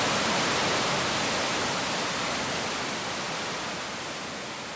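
Rushing water of a mountain river: a steady hiss with no distinct splashes, fading slowly and evenly.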